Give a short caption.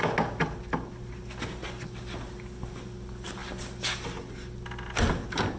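Scattered light knocks and taps of an aluminium track-saw guide rail being set and shifted on a board.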